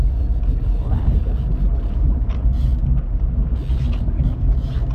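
A boat's engine running with a steady low rumble, and a few short clicks over it.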